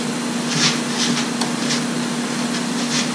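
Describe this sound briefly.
Plastic engine cover being handled and pressed into place over a VW 2.5 L engine, with a few light scrapes and knocks of plastic on plastic.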